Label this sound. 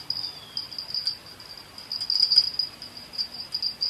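insects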